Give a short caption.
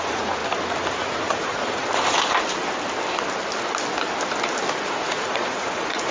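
Steady rain.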